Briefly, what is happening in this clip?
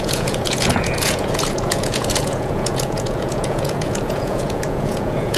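A person eating: scattered short crunching and chewing noises and sips of a drink through a straw, over a steady low hum.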